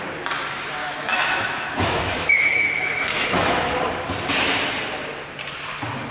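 Indoor ice rink sound during a youth hockey game: indistinct voices from players and spectators echoing in the hall, scattered knocks of sticks, pucks and the boards, and a short whistle blast about two and a half seconds in.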